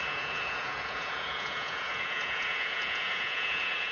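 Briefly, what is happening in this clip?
Model trains running on track.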